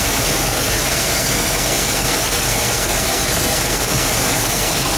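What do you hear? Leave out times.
Fendt tractor engine and PTO-driven Akron grain-bag extractor running steadily, its auger unloading grain into a semi trailer, heard from inside the tractor cab as an even mechanical hum and hiss.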